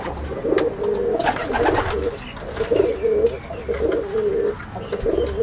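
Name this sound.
pigeon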